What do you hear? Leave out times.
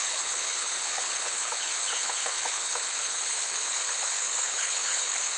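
Insects chirring in a steady high trill.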